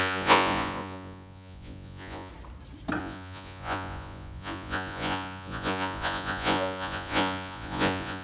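Ratcheting box wrench working a bolt on a car's clutch master cylinder: two sharp metallic knocks with a ringing tail about half a second and half a second in, then a run of irregular light clicks and taps.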